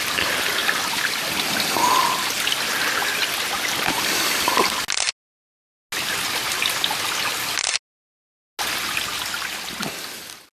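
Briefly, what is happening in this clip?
Steady trickle of water over rocks.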